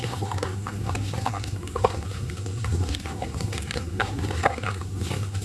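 A hand squeezing and kneading a soaked bar of Medicare White soap in thick lather: irregular wet squelches and crackles, over a steady low hum.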